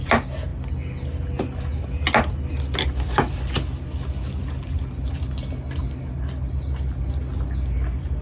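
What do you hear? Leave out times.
Close-miked eating of chole bhature: many small wet mouth clicks and smacks from chewing, over a steady low hum.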